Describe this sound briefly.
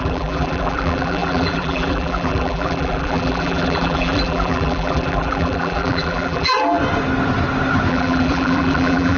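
Two diesel locomotives running light, their engines and wheels growing steadily louder as they approach and pass.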